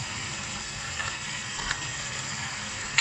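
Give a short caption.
Kitchen tap running steadily into a stainless steel sink, the stream splashing on the metal.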